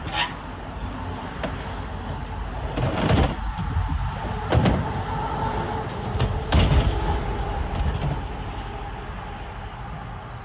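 Sharp knocks and thumps on a pickup truck's bed and tailgate as a person climbs up and shifts gear in it, loudest about 3, 4.5 and 6.5 seconds in, over a steady low background rumble.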